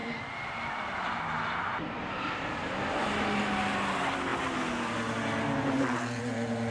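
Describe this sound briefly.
Cars being driven hard past the camera, their engine notes rising and falling, with tyres squealing and skidding.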